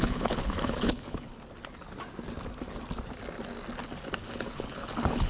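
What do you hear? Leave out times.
Mountain bike rolling along a rough dirt trail: steady tyre rumble and rattling, with wind buffeting the microphone.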